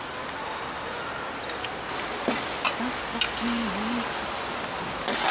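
Scattered light clicks and clinks of kitchen utensils and dishes being handled, over a steady background hiss. A louder brief scrape or rustle comes near the end.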